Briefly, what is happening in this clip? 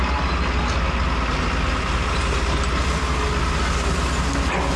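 Caterpillar 320B hydraulic excavator's diesel engine running steadily under working load as the machine swings and digs in dirt.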